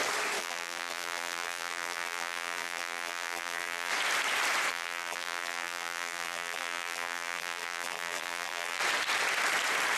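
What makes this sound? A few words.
audience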